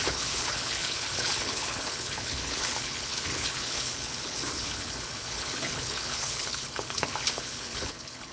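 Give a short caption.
Mutton karahi sizzling in its wok-like pan while a spatula stirs it.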